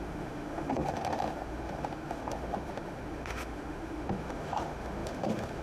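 Small plastic Shopkins figures clicking and tapping against the plastic shelves of a toy vending machine as they are set in place: a quick run of clicks a little over half a second in, then single taps every half-second to second.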